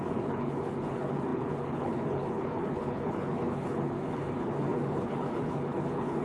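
Steady cabin noise of an Airbus A321neo in flight: the even drone of airflow and its Pratt & Whitney geared turbofan engines, with a few low steady hum tones.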